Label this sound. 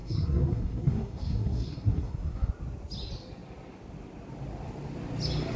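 bird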